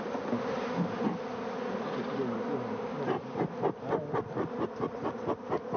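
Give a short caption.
A mass of honeybees buzzing in a loud, steady hum.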